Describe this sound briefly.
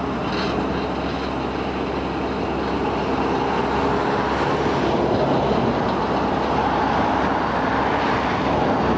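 An Irish Rail 071 class diesel-electric locomotive, with its EMD two-stroke diesel running, approaches and passes.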